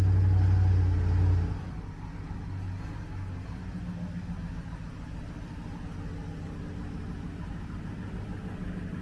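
Ford F-150 pickup engine just after starting, running loud for about two seconds, then settling to a quieter steady idle as the truck reverses slowly out of the garage.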